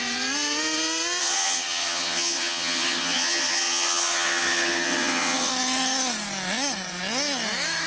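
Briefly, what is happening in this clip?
Small two-stroke nitro glow engines of two radio-controlled cars, one a Thunder Tiger, revving up and down as they race.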